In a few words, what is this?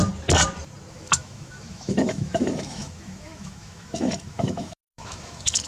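mortar and pestle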